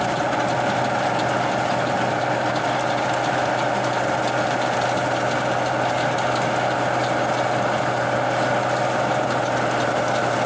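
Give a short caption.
International Harvester 1480 Axial-Flow combine running steadily under load as it picks up and threshes windrowed browntop grass seed: the engine and threshing machinery make an unbroken drone.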